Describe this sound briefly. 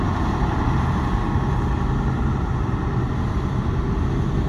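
Engine of a large 6x6 airport crash fire truck running as the truck drives away, a steady heavy rumble that slowly gets quieter.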